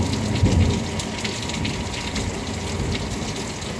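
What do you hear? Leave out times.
Steady rain falling.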